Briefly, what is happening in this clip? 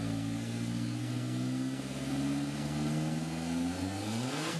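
Nissan Bluebird's engine, freshly turbocharged, running and being revved by hand from the engine bay.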